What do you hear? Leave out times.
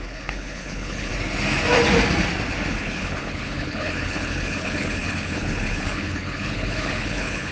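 Diesel engines of a tipper truck and a mini excavator running under load as the small excavator tries to pull the truck out of the mud, swelling a few times.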